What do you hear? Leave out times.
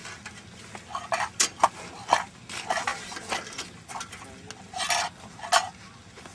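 Coins rattling in a small cup: irregular light clinks and short scrapes, some louder than others.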